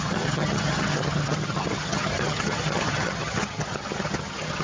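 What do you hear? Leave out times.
Steady rain falling on tree leaves: an even hiss made of many small drop hits.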